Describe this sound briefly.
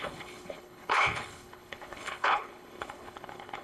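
A wooden louvered closet door being handled, with three knocks and clunks.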